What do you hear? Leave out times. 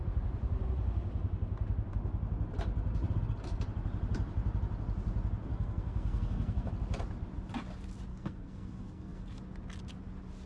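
Honda Super Cub C125's single-cylinder four-stroke engine running under way with road and wind noise.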